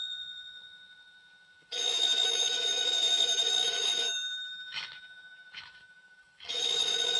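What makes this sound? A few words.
telephone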